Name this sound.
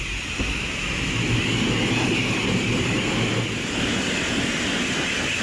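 pressure washer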